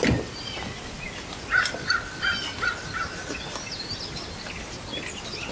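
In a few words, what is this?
metal fitting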